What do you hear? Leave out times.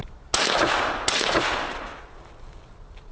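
Gunshots fired one at a time at irregular intervals, about ten in all, each sharp crack trailing off in a long echo.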